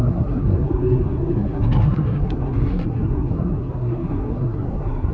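Car driving on a snowy highway, heard from inside the cabin: a steady low rumble of engine and tyre noise, with a few faint ticks about one and a half to two and a half seconds in.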